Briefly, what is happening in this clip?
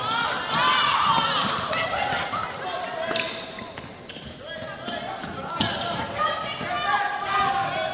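Basketball game sound in a large gym: a ball dribbling on the hardwood court amid indistinct voices of players, bench and spectators, with short sharp knocks and footfalls from play.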